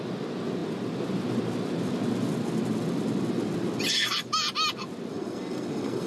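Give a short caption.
Automatic car-wash air dryers blowing on the car, heard from inside the cabin as a steady low rush of air: the "big wind" drying stage of the wash.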